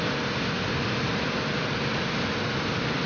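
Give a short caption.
Pressure-washer jet spraying water from a distance onto a car's waxed paint as a rinse: a loud, steady hiss, with a steady hum under the first part.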